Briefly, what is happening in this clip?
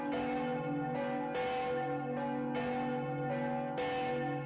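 Five church bells swinging and ringing together in full peal, heard close up inside the belfry.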